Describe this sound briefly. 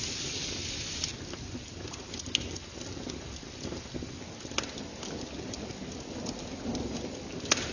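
Diced fat and meat sizzling in a wide steel frying pan, a steady hiss with scattered sharp pops of spitting fat.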